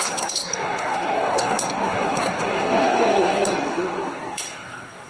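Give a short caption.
Small metal hand tools clinking and rattling with scattered sharp clicks.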